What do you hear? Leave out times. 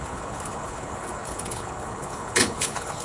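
Scattered metallic clicks and clinks of a ratchet and socket being handled on a rear brake caliper.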